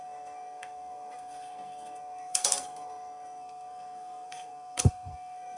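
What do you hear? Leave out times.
Kitchen work sounds over a steady faint hum.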